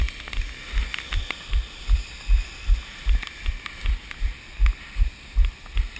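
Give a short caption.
A runner's footfalls.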